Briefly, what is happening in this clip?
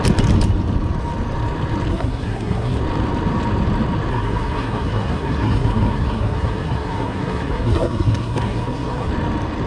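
Wind buffeting a helmet-mounted camera's microphone with tyre and road noise from a bicycle riding at about 27 km/h: a steady low rumble with a faint steady whine.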